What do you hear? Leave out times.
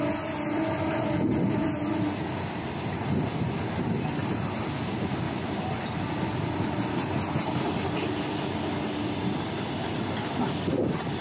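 Covered box wagons of a freight train passing at high speed: a steady rumble of steel wheels on the rails, with clickety-clack over the rail joints and occasional sharper knocks.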